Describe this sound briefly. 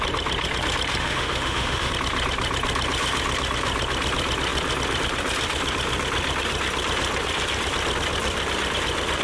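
Bolinder-Munktell BM-Victor tractor engine running steadily while pulling a working reaper-binder through barley, with the binder's mechanism clattering. The sound swells as the outfit passes close.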